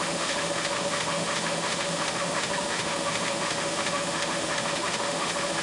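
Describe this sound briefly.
Burrell showman's steam traction engine running steadily, driving its belt-driven dynamo: a fast, even beat of the engine under a haze of steam hiss.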